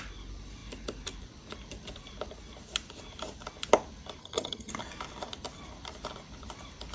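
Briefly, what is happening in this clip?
Small Phillips screws being driven into the plastic housing of a Viofo A119 dashcam with a precision screwdriver: scattered, irregular light clicks and ticks of the driver tip turning in the screw heads.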